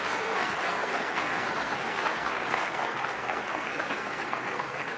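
Audience applauding, a dense patter of many hands that dies down near the end.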